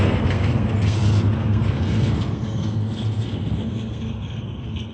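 A motor running steadily with a low hum, under a rattling, hissing noise that dies down about halfway through.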